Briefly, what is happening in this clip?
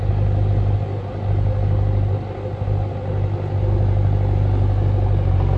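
JCB 3DX backhoe loader's diesel engine running steadily as the machine works.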